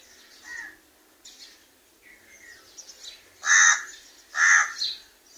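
A crow cawing twice, two short calls about a second apart a little past the middle, with faint chirps of small birds around them.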